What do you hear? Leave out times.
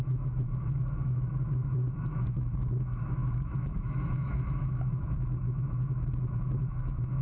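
Steady wind buffeting and road rumble on a handlebar-mounted GoPro as a road bike rides at about 20 mph.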